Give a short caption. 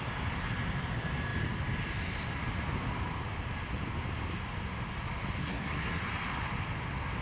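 Twin-engine jet airliner climbing away.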